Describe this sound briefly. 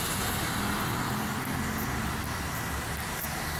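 A steady low rumble of distant road traffic.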